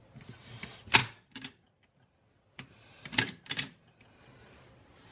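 Steel parts of a shotgun's action being slid along the magazine tube into the receiver: a short metal scrape, then two sharp clicks about a second in, and another scrape followed by a cluster of clicks about three and a half seconds in.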